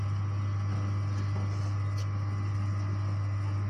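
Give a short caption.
Steady low engine drone of a TEP70 diesel locomotive approaching with a passenger train.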